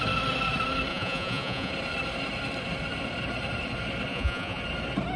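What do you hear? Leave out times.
A child's battery-powered ride-on toy police motorcycle whining as it pulls away.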